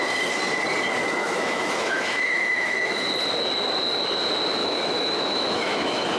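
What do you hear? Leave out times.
New York City subway 6 train running through a tunnel, heard from inside the car: a steady, loud rumble and rush of steel wheels on rail.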